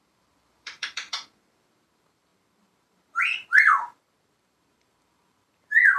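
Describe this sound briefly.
African grey parrot whistling and calling in short separate bursts.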